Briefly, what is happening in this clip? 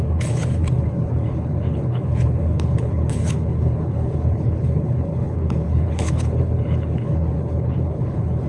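Paper and packaging being handled during an album unboxing.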